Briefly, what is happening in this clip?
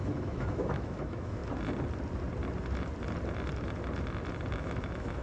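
Inside a train: the running rumble fades as it slows and comes to a stop, with a few clicks over rail joints. A quieter steady hum remains while it stands.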